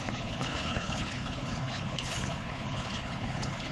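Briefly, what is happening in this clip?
New Holland TD590 tractor's diesel engine running steadily under load while plowing, with a few sharp knocks and rattles.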